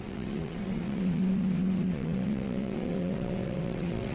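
A steady machine hum: a low drone with a few steady tones, swelling between about one and two seconds in, over a faint even hiss.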